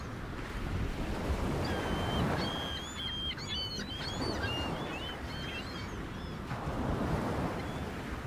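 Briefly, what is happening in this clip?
Ocean surf.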